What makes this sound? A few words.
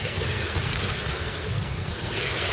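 waves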